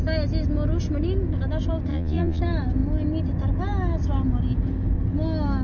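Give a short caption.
Steady low drone of engine and road noise inside the cabin of a moving car.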